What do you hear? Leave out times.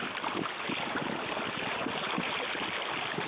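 Wind buffeting the microphone over waves and water lapping around kayaks on the sea.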